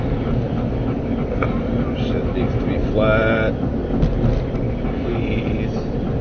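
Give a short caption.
Steady road and engine noise inside a moving car's cabin, picked up by a camera's weak built-in microphone.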